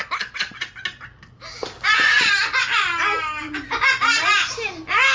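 Children laughing: a run of quick, short laughs, then from about halfway in, louder, higher-pitched, drawn-out laughter.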